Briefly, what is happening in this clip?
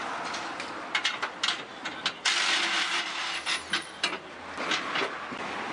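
Cooking clatter at a ramen stall: repeated clinks and knocks of utensils and bowls over a steady hiss.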